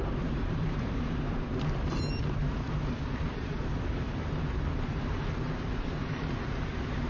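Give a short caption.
Steady low rumble of wind buffeting the microphone and tyres rolling while riding a bicycle.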